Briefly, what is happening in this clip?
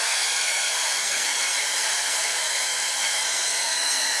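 Magnetic drill press boring through a steel angle with an annular cutter: a steady, loud motor whine over the hiss of cutting steel.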